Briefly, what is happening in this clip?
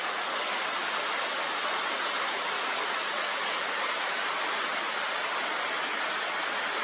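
Steady, unbroken rush of a tall mountain waterfall spilling down a rock face in long cascades.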